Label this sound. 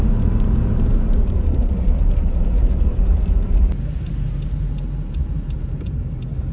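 vehicle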